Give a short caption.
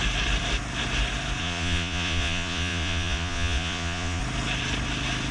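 Cruiser motorcycle engine running steadily at highway cruising speed, with heavy wind rush and buffeting over the handlebar-mounted microphone.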